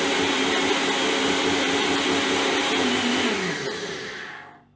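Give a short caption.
Nutri Ninja 900-watt single-serve blender motor running steadily as it blends banana and almond milk into a smoothie, run by holding the cup pressed down on the base.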